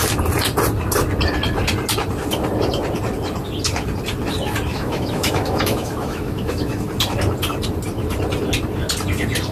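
Close-up mouth sounds of a person eating Khmer rice noodles (num banh chok) and raw leafy greens: wet chewing with many small clicks, and a louder slurp as noodles are drawn in near the end.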